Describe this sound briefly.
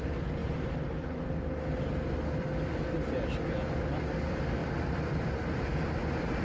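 Car driving along a motorway, heard from inside the cabin: steady tyre and road noise with a low engine hum.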